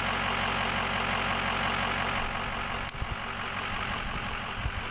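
Ford 6.0-litre Power Stroke V8 turbo-diesel idling steadily and smooth, just started on fresh oil and left running to purge air pockets and fill the oil lines. A sharp click about three seconds in, followed by a few low thumps.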